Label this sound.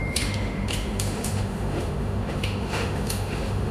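ringing tone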